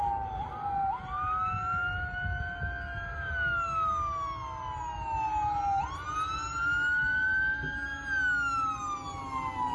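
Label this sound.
fire truck siren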